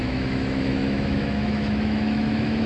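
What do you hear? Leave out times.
A car's engine and tyre noise heard from inside the cabin while driving: a steady, even drone with no changes in pitch.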